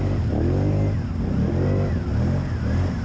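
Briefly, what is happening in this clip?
Can-Am ATV engine revving hard under load through deep mud water.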